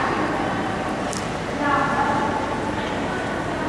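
Low background noise of a large indoor hall, with faint distant voices about halfway through.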